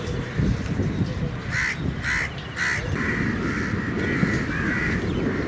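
Crows cawing: three short caws about two seconds in, then further calling, over a low rumbling noise.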